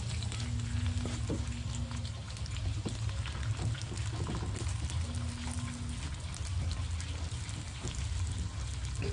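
Steady rain: a dense hiss full of crackling drops over a low rumble.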